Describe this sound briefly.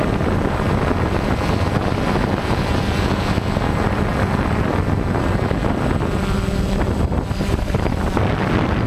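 Multirotor drone's motors and propellers running steadily, heard from the drone's own camera: a constant loud buzzing hum with a thin high whine.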